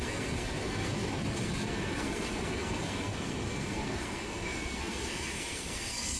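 Red LHB-type passenger coaches of an Indian Railways express rolling past close by, with a steady rumble of wheels on the rails. The rumble eases slightly as the arriving train slows.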